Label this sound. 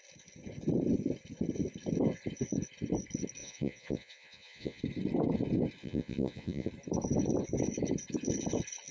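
microphone handling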